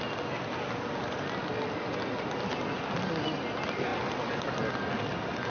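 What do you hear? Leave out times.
Outdoor city street ambience: indistinct voices of passers-by and faint footsteps over a steady hiss.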